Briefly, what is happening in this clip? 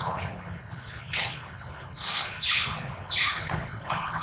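Small birds chirping.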